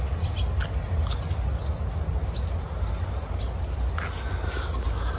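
Hens making occasional soft, short clucks and chirps while they feed, over a steady low rumble.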